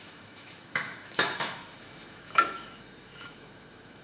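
Three short knocks and clinks of kitchenware about one, one and a half, and two and a half seconds in, as an oil bottle is set down and a small square frying pan is picked up off the gas hob; the last knock rings briefly.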